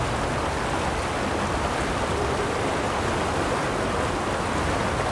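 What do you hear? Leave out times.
Swollen floodwater river rushing and pouring over a dam.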